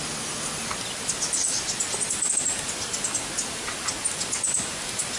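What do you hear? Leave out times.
A small bird calling faintly.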